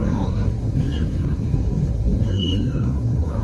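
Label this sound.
cat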